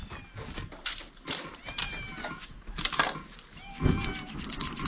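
Short, high-pitched animal cries, repeated several times, over scattered clicks and rustling.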